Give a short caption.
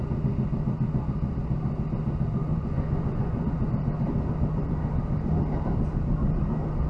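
Running noise of an electric train heard from inside the passenger car: a steady rumble of wheels on rail under a constant low drone.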